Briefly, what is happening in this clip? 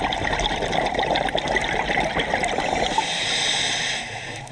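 Scuba diver breathing through a regulator underwater: a few slow breaths, each a short hiss of inhalation and a longer rush of exhaled bubbles.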